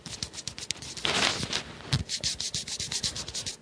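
Fingers rubbing and scratching on a phone's casing right by its microphone, scraping at a fleck of paint on it: a rapid run of scratchy strokes that stops just before the end.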